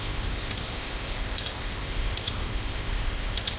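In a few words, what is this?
computer mouse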